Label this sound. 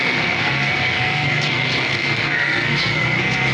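machine hum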